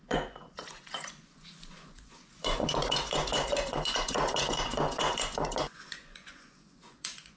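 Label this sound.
kitchen utensils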